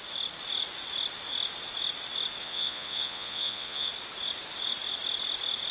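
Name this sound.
insects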